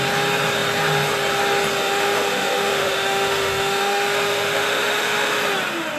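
Handheld electric mixer running at a steady whine, its beaters creaming cream cheese and peanut butter in a glass bowl. About five and a half seconds in it is switched off and the whine falls in pitch and fades as the motor winds down.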